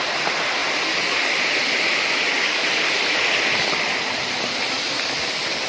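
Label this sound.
waterfall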